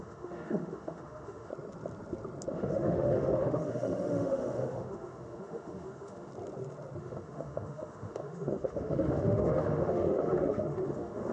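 Scuba diver's regulator exhaust bubbles underwater: two bouts of bubbling about six seconds apart, each lasting about two seconds, over a steady crackle of small clicks.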